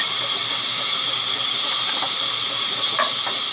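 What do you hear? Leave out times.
Sawmill band saw running continuously and ripping wooden planks, a loud steady hiss with a high ringing tone. A couple of sharp knocks.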